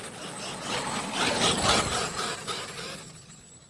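Traxxas X-Maxx electric RC monster truck running hard through snow on Monster Claws tires: motor and drivetrain noise mixed with the gritty churn of the tires throwing snow. It is loudest about two seconds in, then fades as the truck moves away.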